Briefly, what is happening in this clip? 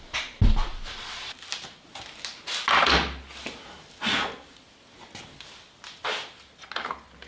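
Irregular wooden knocks, clacks and light clinks, with some rubbing, as parts of a solid oak desk are handled and fitted.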